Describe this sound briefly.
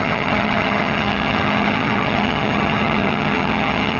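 Gyrocopter engine running steadily in flight, a continuous drone heard from the open pilot's seat.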